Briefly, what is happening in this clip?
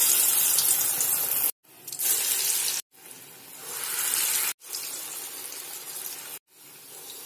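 Urad dal vada batter sizzling as it is dropped into hot oil for deep-frying.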